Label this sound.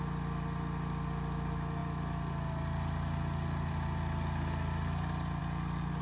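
stump grinder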